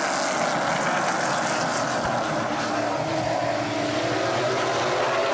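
A pack of stock cars racing through a turn, several engines running hard at once, their overlapping tones gliding up and down in pitch.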